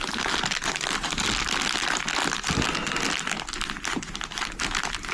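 Clear plastic accessory bag crinkling and crackling as it is handled, in an irregular run of small crackles.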